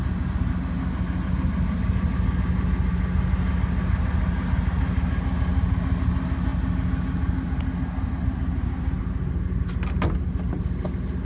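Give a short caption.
A Ford 15-passenger van's engine idling steadily, with a few sharp clicks.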